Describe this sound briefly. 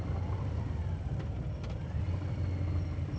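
Harley-Davidson V-twin motorcycle engines running steadily at cruising speed, a continuous low drone.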